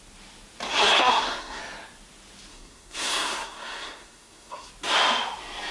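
A man's forceful, effortful breaths during dumbbell curls and tricep kickbacks: three hard exhales, about two seconds apart.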